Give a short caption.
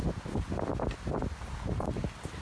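Wind buffeting a phone's microphone, low rumbling gusts with a few short bumps of handling noise as the phone is moved about.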